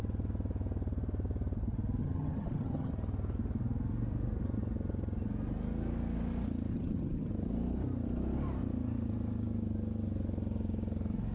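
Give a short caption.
ATV engine running steadily while riding a dirt trail, its speed rising and falling slightly.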